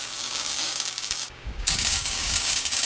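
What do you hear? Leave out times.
MIG welder arc on steel, crackling and sizzling in runs of bead.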